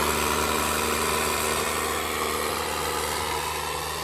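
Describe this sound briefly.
Tractor diesel engines of John Deere 5310s running hard under full load in a tractor tug-of-war, a steady drone that slowly fades.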